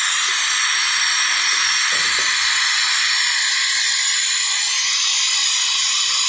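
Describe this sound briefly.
Pressure cooker venting steam in a steady hiss as its whistle weight is lifted with a steel spoon to release the pressure before opening.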